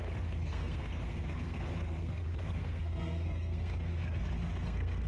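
Highway bus engine running steadily under load as the bus drives through deep floodwater, with water rushing and splashing around it.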